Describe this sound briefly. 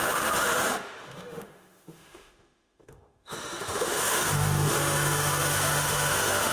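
DeWalt XR cordless jigsaw running at full speed and cutting through a board with a flush-cut blade, in two runs.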